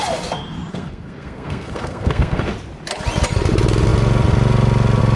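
The Viper OHV engine on an Earthquake Victory rear-tine tiller is pull-started. It catches about two and a half seconds in and runs steadily, its note sagging slightly near the end.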